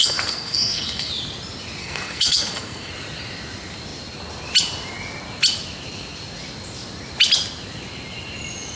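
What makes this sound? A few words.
hard disk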